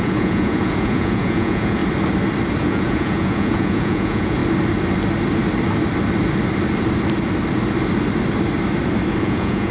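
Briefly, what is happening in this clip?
Steady engine and airflow noise heard from inside the cabin of a jet airliner as it descends with flaps extended.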